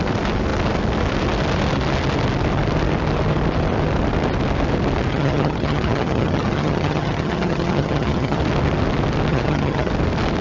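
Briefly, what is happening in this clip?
A motor running steadily.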